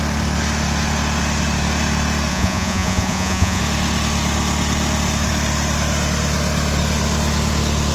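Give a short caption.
Engine-driven machine crushing finger millet, running steadily at a constant hum.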